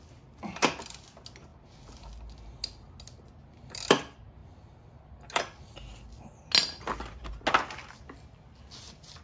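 Spark plug socket and wrench clinking against the spark plug and engine as the plug is fitted into a Briggs & Stratton mower engine's head: about six separate sharp metallic clicks, the loudest around the middle.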